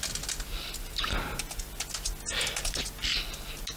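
Typing on a computer keyboard: quiet, irregular keystroke clicks.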